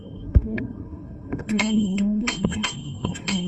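Phone on-screen keyboard key-press sounds while typing: about ten irregular taps, several of them a click with a short, bell-like ring.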